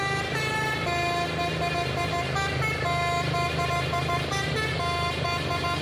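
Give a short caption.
A quick tune played on a multi-tone 'telolet' horn.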